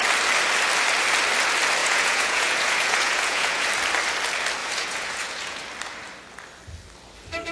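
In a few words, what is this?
audience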